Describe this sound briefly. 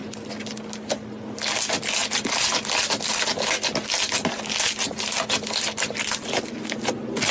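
Hands pressing, squishing and stretching slime, a rapid stream of sticky clicks and crackles.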